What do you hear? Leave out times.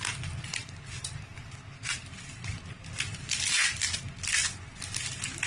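Plastic bubble wrap being handled and unwrapped, an irregular run of crinkles and crackles.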